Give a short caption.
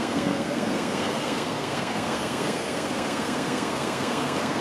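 Bucur LF tram running past through a turn under steady street traffic noise.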